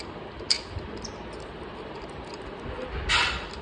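Handling noise from a plastic phone tripod mount adapter: one sharp click a little under half a second in, then a short rustling scrape near the end, over a steady low room hum.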